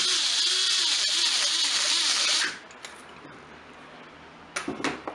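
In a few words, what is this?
power drill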